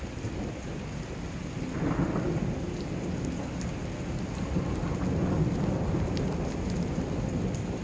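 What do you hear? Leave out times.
Thunderstorm: steady rain with thunder rumbling throughout.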